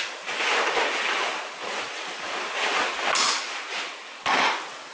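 Folded Baby Trend Tri-fold Mini stroller's frame and wheels clacking as it is handled and set down on the floor: a sharp clack about three seconds in and a dull knock a second later, with faint rustling between.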